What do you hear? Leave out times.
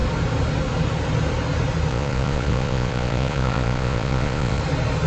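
Steady low mechanical hum with an even hiss over it, unchanging throughout: continuous background machinery noise in a coffee bar.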